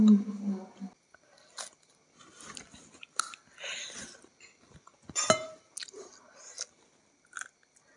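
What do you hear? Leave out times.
Close-miked chewing and mouth sounds of a person eating fried chicken and rice by hand: irregular small clicks, smacks and crackles.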